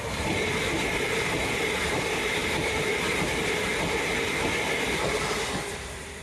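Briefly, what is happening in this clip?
Two passenger trains running through the station at speed one after the other.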